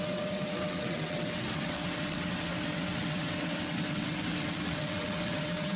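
Pade five-axis CNC router running with its dust extraction on: a steady, loud machine noise with a constant whine.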